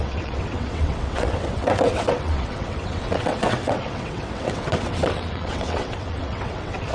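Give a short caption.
Light clicks and rustles of a boxed vinyl Funko Pop figure's cardboard box with its plastic window being handled and turned over in the hands, in scattered short strokes, over a low steady hum.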